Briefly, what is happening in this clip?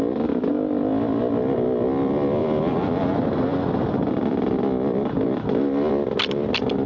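Enduro dirt bike engine, heard from on the bike, revving up and down continuously as it rides a rough forest trail.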